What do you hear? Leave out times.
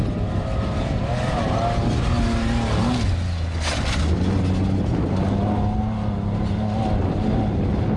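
Off-road race vehicle engine running hard, its pitch rising and falling as it revs.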